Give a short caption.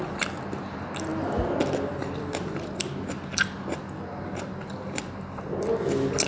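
Close-up chewing of a person eating spare ribs, with many sharp mouth clicks and smacks and a couple of low murmurs.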